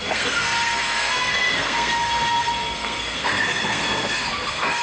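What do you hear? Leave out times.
Freight train's gondola cars rolling past, steel wheels on the rails squealing with several steady high tones over a continuous rolling rumble and clatter.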